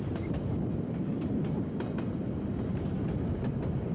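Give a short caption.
1909 steam locomotive A 428 working hard with its train.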